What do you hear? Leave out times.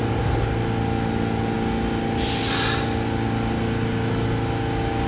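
R46 subway train standing at the platform, its onboard equipment giving a steady hum with several steady tones.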